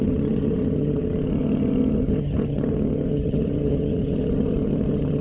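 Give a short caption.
Motocross bike engine running at an easy, fairly steady pace, with small rises and dips in revs, recorded close from on the bike.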